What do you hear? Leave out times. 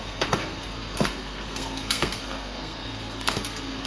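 Yellow plastic end pieces of a Hive IQ polystyrene hive lid clicking and knocking as they are pressed into place: about five sharp, separate clicks spread out, over a steady low hum.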